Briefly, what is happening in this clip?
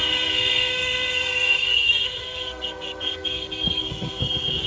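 Vehicle horns held down in a long, steady blare.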